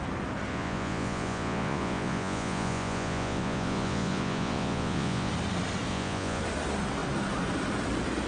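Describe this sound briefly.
Continuous traffic noise from a busy city road, with motor vehicles running past.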